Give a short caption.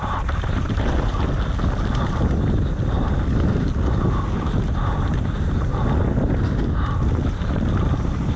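Mountain bike descending a rough trail at speed: a continuous, uneven rush of tyre and bike rattle noise with wind buffeting the microphone.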